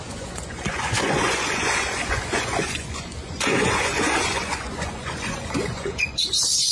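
Monkeys splashing and swimming in shallow water, a few separate bursts of splashing, the loudest near the end.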